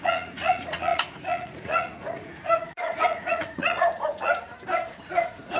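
A small dog barking again and again in short, high yaps, about two a second.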